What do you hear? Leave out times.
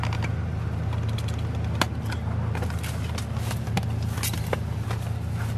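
Plastic stretch wrap crackling and tearing as it is pulled off a pallet of cardboard boxes.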